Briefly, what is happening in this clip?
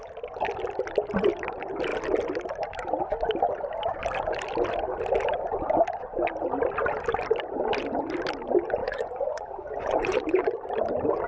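River water rushing and splashing over a camera at and under the surface, heard muffled through the water.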